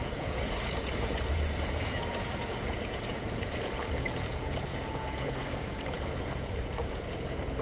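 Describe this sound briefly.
Choppy water lapping and splashing against a kayak's hull as it moves along, with wind rumbling unevenly on the microphone.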